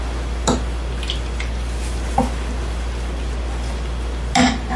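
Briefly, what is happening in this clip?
A few short clinks and knocks of a glass bowl and utensil against a stainless steel stand-mixer bowl as melted butters are scraped in.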